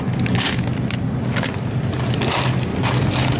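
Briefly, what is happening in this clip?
Steady low hum of a supermarket freezer aisle, with scattered crackles and clicks of frozen-vegetable plastic bags being handled at the freezer case.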